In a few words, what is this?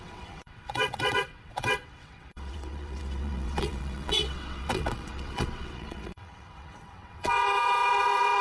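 car horn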